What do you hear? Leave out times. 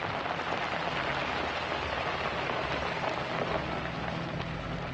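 Tyres of a pickup truck carrying a camper crunching slowly over a gravel driveway as it passes close by, a dense steady crackle over the low hum of its engine.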